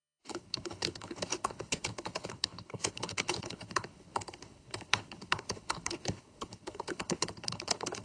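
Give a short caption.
Typing on a MacBook Pro laptop keyboard.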